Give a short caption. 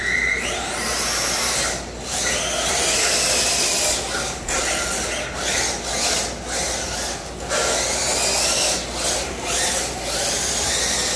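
Electric motors of RC drift cars whining, their pitch rising and falling again and again with the throttle.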